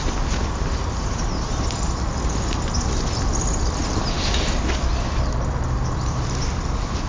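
Rustling of a backpack being unpacked and light clicks and knocks of camera gear being handled, with a denser patch of rustling about four seconds in, over a steady low rumble.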